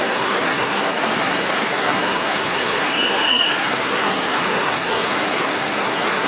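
Steady street noise of traffic and people, an even rushing hiss, with one short high tone lasting about a second a little past the middle.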